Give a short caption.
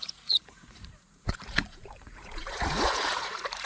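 Water splashing and dripping around a plastic fishing kayak on a river.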